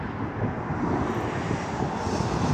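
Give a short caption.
Distant fighter jet flying overhead.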